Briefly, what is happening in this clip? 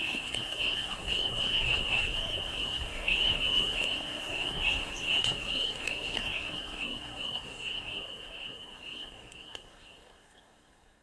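Evening chorus of spring peepers: many small frogs giving short, high, rising peeps that overlap into a continuous shrill trill.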